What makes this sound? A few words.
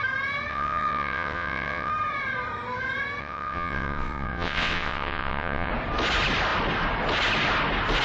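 explosion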